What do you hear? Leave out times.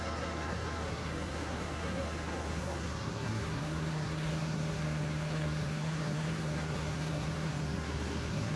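New Holland TD80D tractor's diesel engine running steadily under load, pulling a disc plough through soil.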